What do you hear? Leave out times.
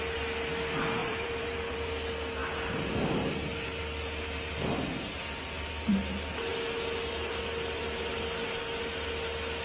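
Self-suction bean flour grinder running steadily, a constant whine and hum with a rush of air through its suction hose and cyclone as it grinds beans to flour.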